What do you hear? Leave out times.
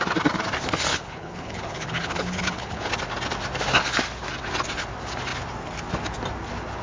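Scissors cutting through a large sheet of paper along a traced outline, with the paper rustling and scraping as it is handled.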